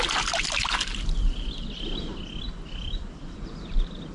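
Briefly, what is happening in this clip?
Lake water trickling and lapping at a small boat.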